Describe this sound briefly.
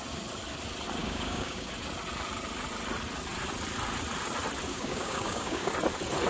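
Motorcycle engine running as the bike rides along a rough lane, heard from on board as a steady low rumble.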